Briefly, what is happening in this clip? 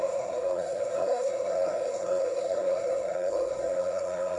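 Compressed-air spray gun hissing steadily as it sprays, over the continuous hum of an air compressor motor.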